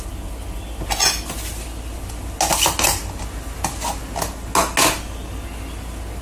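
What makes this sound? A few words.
food handling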